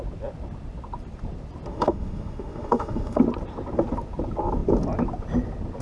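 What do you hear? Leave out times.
Choppy lake water slapping against a bass boat's hull, with wind rumbling on the microphone and scattered knocks and clicks on the deck.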